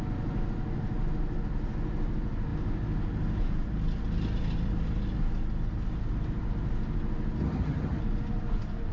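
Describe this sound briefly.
Hino Poncho small bus's four-cylinder diesel engine running under way, with road noise, heard from inside the cabin at the front.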